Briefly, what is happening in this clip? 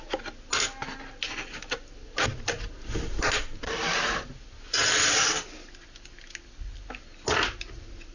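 Corrugated cardboard rubbing and scraping as folded box pieces are handled and slid together, in several longer scraping bursts between scattered clicks and taps. A hard plastic lamp socket is knocked against the cardboard as it is fitted.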